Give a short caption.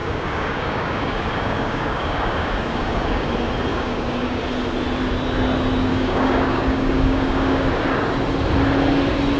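Boeing 737 jet engines.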